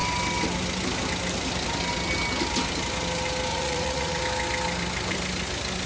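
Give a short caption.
Truck engine idling, a steady low rumble.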